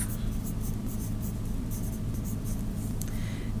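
Pen writing on notebook paper: faint scratching strokes over a steady low hum.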